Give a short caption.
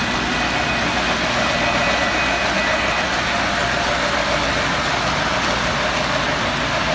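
Steady running noise of three-rail model trains: wheels rolling on the track and small electric motors humming as a passenger train goes by.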